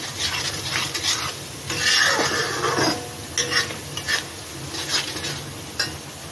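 A spoon stirring and scraping masala frying in oil in a kadhai on a low flame, in irregular strokes with a few sharp clicks against the pan and a light sizzle underneath.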